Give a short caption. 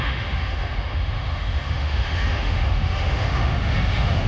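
Boeing 737-300 jet engines at takeoff power during the takeoff roll.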